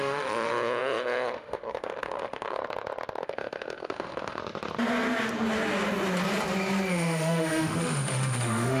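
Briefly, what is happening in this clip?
Peugeot rally hatchbacks' engines revving hard, climbing in pitch through the gears, with sudden cuts from one car to the next.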